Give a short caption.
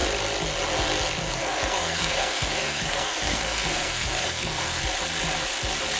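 Cordless electric ratchet running steadily, backing out a throttle-body mounting bolt.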